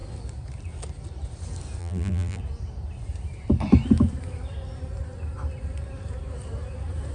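Honeybees buzzing around the hive in a steady hum, with a few small clicks and then a cluster of heavy knocks about three and a half seconds in as the rock is lifted off the hive lid and set down.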